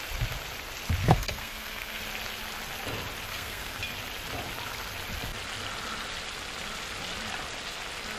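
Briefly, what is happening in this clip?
Chicken legs sizzling in a sticky cola sauce in a wide steel pan over wood embers: a steady frying hiss with small scattered pops.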